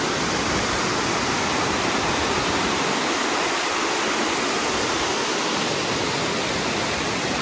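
Mountain river rushing over boulders and rapids: a steady rush of white water.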